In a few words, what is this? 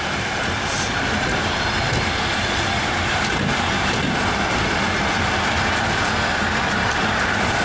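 train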